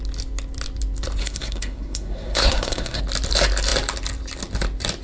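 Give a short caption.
A trading card pack wrapper being torn open and crinkled by hand: scattered crackles.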